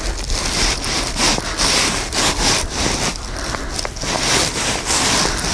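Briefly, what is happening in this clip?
Close, continuous rustling and rubbing of a plastic bag and jacket sleeves against the microphone as fingers rummage in a jar of soil for a bait worm, with a low rumble underneath.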